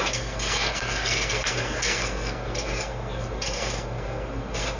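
Rubbing and rustling handling sounds on a tabletop, with two light clicks about a second and one and a half seconds in, over a steady low electrical hum.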